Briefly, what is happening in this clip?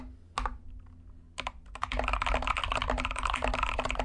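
Fast continuous typing on a GK61X 61-key mechanical keyboard with Tangerine switches lubed with Krytox 205g0 and a foam mod: a dense run of keystrokes.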